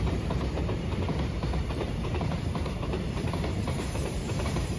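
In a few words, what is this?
freight train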